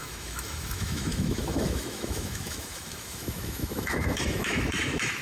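Wind rumbling on the microphone, then a quick run of about seven sharp taps, three or four a second, in the last two seconds.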